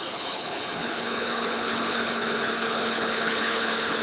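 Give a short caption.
Hot-air heat gun switched on and running steadily, its fan blowing.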